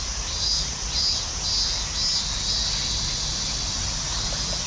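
Insects calling in the trees: a high trill that swells and fades about twice a second, over a steady low rumble.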